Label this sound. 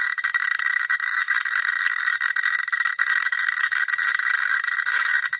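Geiger counter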